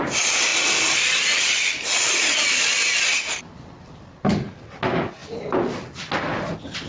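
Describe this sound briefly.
Handheld electric power tool cutting into a laminated plywood panel: two runs.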